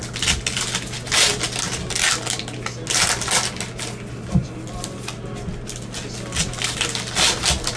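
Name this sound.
card pack wrapper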